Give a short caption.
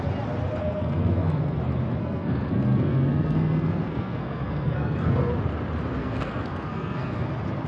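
Road traffic heard while riding a bike in city traffic.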